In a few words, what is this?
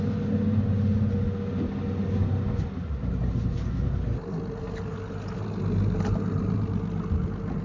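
boat engine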